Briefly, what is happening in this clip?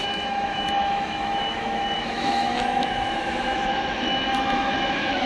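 Electric locomotive hauling a regional train through the station.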